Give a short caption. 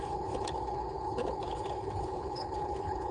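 A steady mechanical hum runs throughout, with a few sharp taps and rattles as clods of dirt are scooped and dropped into a plastic toy dump truck's bed.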